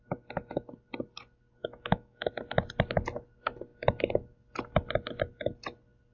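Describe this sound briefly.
Stylus tapping and scratching on a writing tablet as a formula is handwritten.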